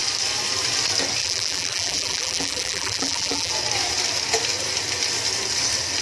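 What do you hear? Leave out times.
Masala-stuffed brinjals sizzling steadily in hot oil in a frying pan, with a steel spoon clinking against the pan now and then as it moves them.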